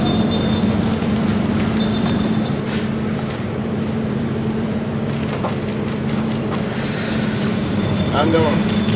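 A steady low engine hum, dropping somewhat in level about two and a half seconds in, with people's voices in the background.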